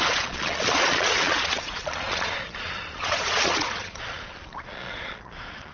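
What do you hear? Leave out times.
Water sloshing and splashing in uneven surges as someone moves through a pond.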